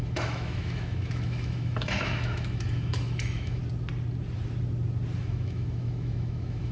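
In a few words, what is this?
room hum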